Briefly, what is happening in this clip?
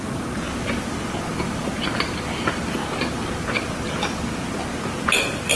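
Soft chewing and small mouth clicks while eating a pupusa.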